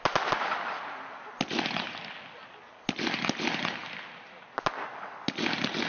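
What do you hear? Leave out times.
Mars Pyrotechnics Star Chaser firework firing shot after shot.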